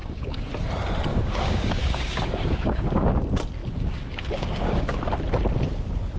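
Strong wind buffeting the microphone in a steady low rumble, over choppy sea water splashing and lapping.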